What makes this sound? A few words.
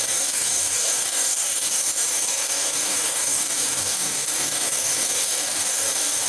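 wood lathe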